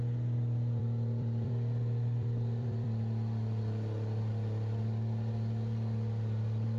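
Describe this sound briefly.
Straight-piped Cummins six-cylinder diesel of an ERF E10 290 truck, with no silencer, running loud and steady as the truck drives, heard from inside the cab. Its note holds a fairly constant pitch with slight dips.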